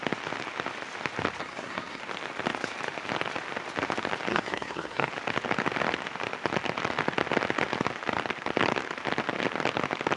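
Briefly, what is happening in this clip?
Heavy rain falling steadily on a paved street and puddles: a dense, even patter of countless drops.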